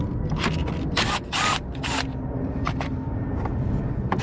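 Handling noise: a scatter of sharp clicks and knocks, with a short rustle about one and a half seconds in, over a steady low rumble.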